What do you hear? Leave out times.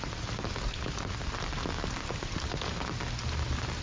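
Heavy rain falling and drumming on an umbrella overhead: a dense, steady hiss thick with countless close drop impacts.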